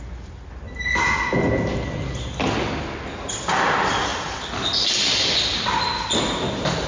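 A real tennis rally: a series of sharp, echoing strikes of the hard ball, racket hits and bounces off the court's surfaces, about seven over the stretch, the loudest about five seconds in.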